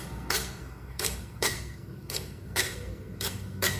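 Light, sharp ticking clicks, about two a second at slightly uneven spacing, each with a brief faint ring, over a low steady hum.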